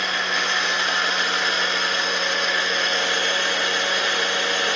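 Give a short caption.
Maharaja Whiteline mixer grinder running at full speed, its small stainless-steel jar dry-grinding spice to powder.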